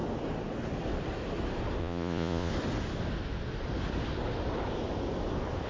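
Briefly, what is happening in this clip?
Ocean surf breaking and foaming up the beach, with wind buffeting the microphone in a steady low rumble.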